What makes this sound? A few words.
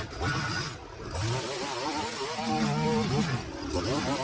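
string trimmer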